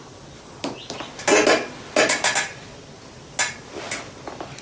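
Irregular light clicks and knocks, as of small hard objects being handled, with the loudest clustered about one and a half and two and a half seconds in.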